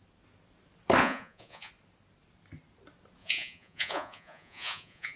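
Packed moldable play sand being crushed and crumbled by hand in a plastic tray. There is one sharp, crunchy thud about a second in, then a run of short crumbly crunches near the end.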